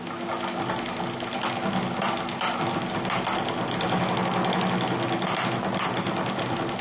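Small electric motor of a vibrating-string wave toy running with a steady low hum and a light rattle, broken by about seven sharp clicks spread through the middle of the clip.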